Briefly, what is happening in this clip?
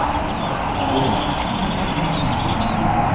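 Steady outdoor background with a faint murmur of distant voices.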